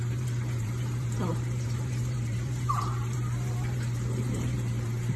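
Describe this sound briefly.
Steady low hum and running water from an aquarium's circulation equipment, with faint voices now and then in the background.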